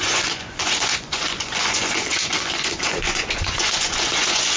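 Crinkling of a new camera's white protective wrapping as it is handled and unwrapped by hand: a continuous run of small irregular crackles.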